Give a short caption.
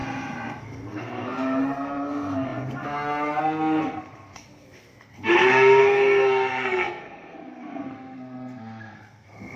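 Cattle mooing repeatedly: about eight long calls one after another.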